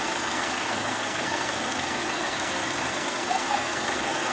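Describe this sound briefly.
Steady hum of cars idling in traffic.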